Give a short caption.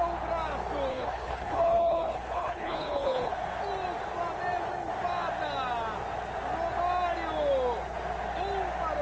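Drawn-out goal shouting by a broadcast commentator's voice.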